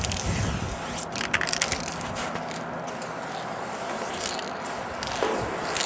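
Aerosol spray-paint can hissing as a graffiti outline is sprayed, with a few sharp clicks and crunches about a half to one and a half seconds in.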